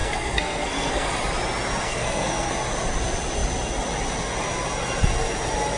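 Steady low rumble and hiss of background noise, with a faint high whine that rises about a second in and then holds.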